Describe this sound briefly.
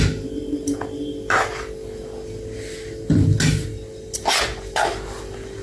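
Dishes and cutlery clattering during a meal: a handful of separate sharp knocks and clinks of plates and utensils.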